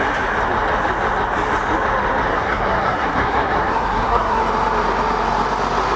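Heavy truck engine running steadily, a loud even noise without breaks.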